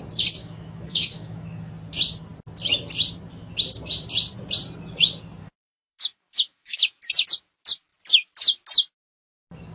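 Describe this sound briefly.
Saffron finch singing.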